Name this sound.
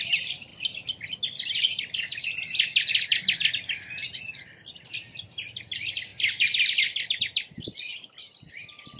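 birds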